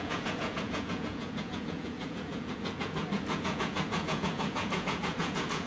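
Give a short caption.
Electric locomotives running past with a long steady high tone.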